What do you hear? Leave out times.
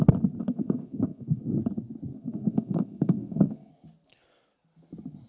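A roomful of people getting up from their chairs.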